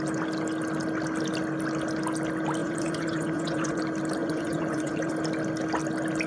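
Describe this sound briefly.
Bubble foot spa running: a steady motor hum under the constant bubbling of water churned by its air jets.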